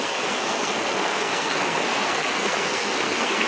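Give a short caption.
Mountain stream rushing steadily over the lip of a waterfall.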